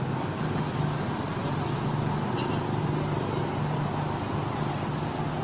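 Steady low hum of motor traffic running without a break.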